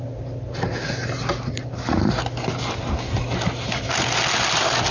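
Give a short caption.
Tissue paper crinkling and rustling as it is pulled back and items are lifted out of a cardboard box, with sharp crackles and a couple of short pauses.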